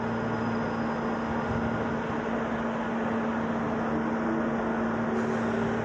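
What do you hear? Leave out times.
Meitetsu 6000 series resistance-controlled electric train running, heard on board.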